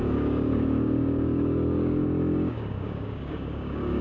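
Motorcycle engine running at a steady speed while riding. It eases off about two and a half seconds in and picks up again near the end.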